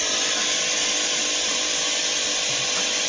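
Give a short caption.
FX Lab Mini 400 W fog machine pumping out fog: a steady hiss of the fog jet with a faint, even hum under it.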